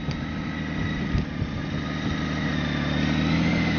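Motorcycle engine running steadily at a low, slow-riding speed, held in check with clutch and brake; it grows a little louder near the end.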